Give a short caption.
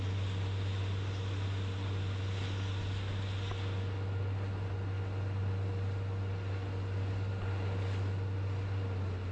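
Small fishing boat's engine running steadily under way, with the rush of water and wind over the hull.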